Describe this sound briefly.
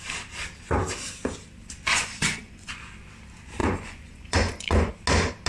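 Wooden spoon stirring soft butter and sugar in a mixing bowl, knocking and scraping against the bowl's side at an irregular pace.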